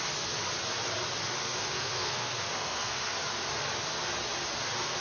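Handheld hair dryer running steadily, its airflow rushing as hair is blow-dried.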